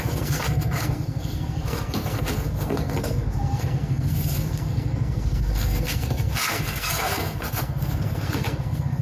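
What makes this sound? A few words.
shovel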